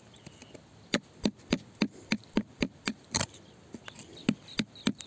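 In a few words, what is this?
chisel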